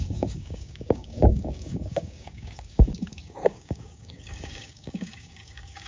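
Wet handling of a plucked bird carcass being cut open with a knife over a metal wok: scattered sharp knocks and clicks with dripping.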